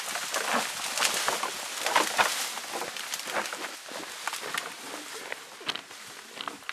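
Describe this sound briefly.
Two bull moose fighting in brush.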